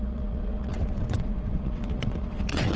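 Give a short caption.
Bucket truck engine idling steadily underneath, with frequent sharp clinks and knocks of metal tools and cable hardware being handled in the bucket.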